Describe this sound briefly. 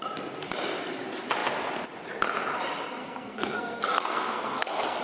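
Pickleball rally in a gymnasium: irregular sharp pops of paddles hitting the plastic ball and the ball bouncing on the hardwood floor, with short sneaker squeaks, echoing in the large hall.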